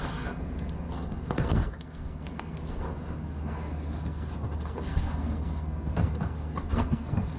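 Scattered knocks and clunks of things being handled, with one loud knock about one and a half seconds in, over a steady low hum.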